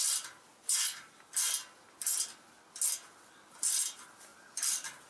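A spanner turning the nut on a threaded-rod bearing press in short strokes, the nut and washer grating metal on metal, about eight strokes under a second apart. This is the press drawing a tapered roller bearing race into a motorcycle steering head.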